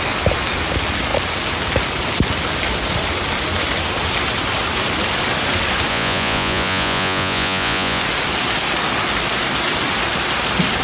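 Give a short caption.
Steady rain falling on a paved street and roofs, an even hiss.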